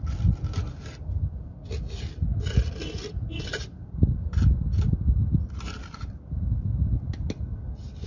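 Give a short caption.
A steel trowel scraping and spreading wet concrete around a PVC pipe in a concrete floor.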